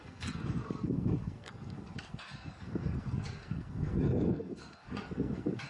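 Footsteps on a wet, muddy grass path, heard as a series of low, uneven thuds about once a second.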